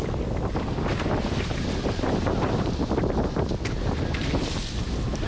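Wind buffeting the microphone with the steady rush of wind-blown sea and spray under a wing-foil board riding fast downwind.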